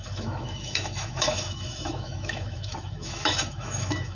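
Spatula stirring raw-mango pieces and green chillies in a pan, knocking sharply against the pan three times, over a faint frying sizzle and a steady low hum.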